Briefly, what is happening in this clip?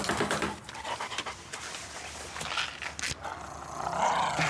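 A man gagging and groaning amid dog panting.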